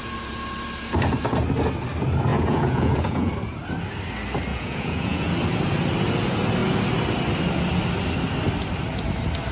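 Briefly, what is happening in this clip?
McNeilus rear-loader garbage truck working: the diesel engine revs up and down as the cart tipper lifts and dumps a trash cart.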